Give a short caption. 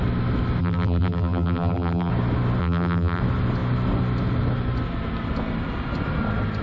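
2007 Honda Ruckus 49cc four-stroke single-cylinder scooter engine running at a steady cruising speed, a constant drone.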